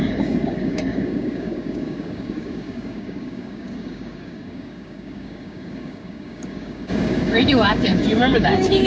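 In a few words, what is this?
car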